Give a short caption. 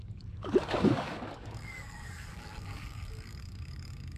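A hooked fish thrashing at the surface beside a kayak.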